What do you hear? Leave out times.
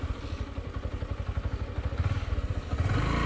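Motorcycle engine running while riding, its rapid firing pulses plainly heard.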